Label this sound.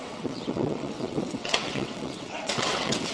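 shotgun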